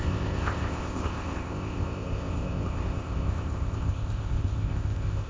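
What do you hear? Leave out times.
KTM 390's single-cylinder engine running steadily at low revs as the motorcycle rolls slowly through traffic.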